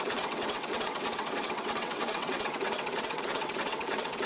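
Homemade two-stage compressed-air engine, converted from a two-stage air compressor, running steadily with a rapid, even clatter. The clatter comes from the heavy valve springs making the valves clatter against the cams.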